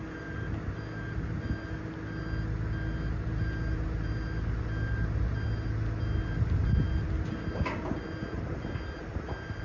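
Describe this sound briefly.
Heavy vehicle's reversing alarm beeping at an even pace, a single-pitched beep repeated over and over, over the low rumble of its running engine.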